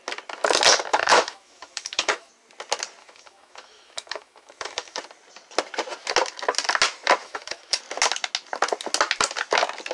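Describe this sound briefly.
Clear plastic action-figure packaging crinkling and crackling as it is handled and pulled apart by hand. The noise comes and goes irregularly, with a few quieter stretches.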